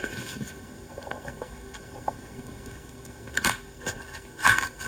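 Knife blade cutting the sticker seal on a small cardboard product box, with the box handled in the hand: faint scraping at first, then a few sharp clicks and taps about three and a half and four and a half seconds in.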